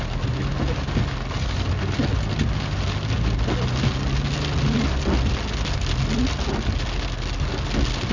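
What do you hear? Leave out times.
Rain drumming on a car's roof and windscreen, heard from inside the cabin: many separate drop taps over a steady low rumble.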